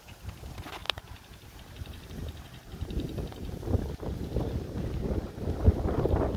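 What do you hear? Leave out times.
Wind buffeting the microphone.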